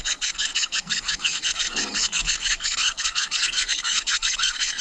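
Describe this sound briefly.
Red-billed leiothrix nestlings begging at the nest.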